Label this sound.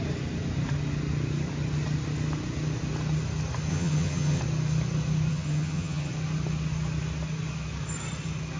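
engine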